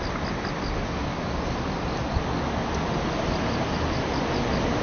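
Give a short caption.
Demolition excavator with a crusher attachment running.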